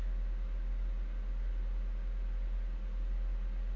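A steady low hum with a faint hiss underneath, unchanging throughout.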